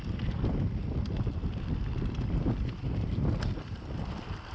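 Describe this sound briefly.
Mountain bike riding over an off-road grass and dirt trail: tyres rumbling and the bike rattling and knocking over bumps, under steady wind noise on the microphone.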